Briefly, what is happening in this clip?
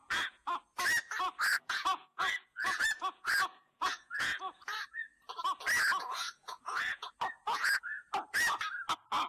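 Black-crowned night herons (burung kowak) calling.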